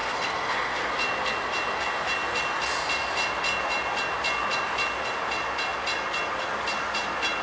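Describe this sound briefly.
Freight train passing through a grade crossing: the trailing diesel locomotives.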